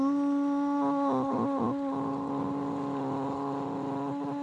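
A long held tone, steady in pitch with several overtones above it, sounding throughout and wavering briefly about one and a half seconds in.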